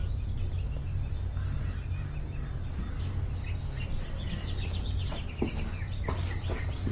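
Small birds chirping in quick runs of short notes, in several spells, over a steady low hum. A few light clicks come near the end.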